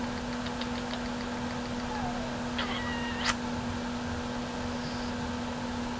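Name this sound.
cockatoo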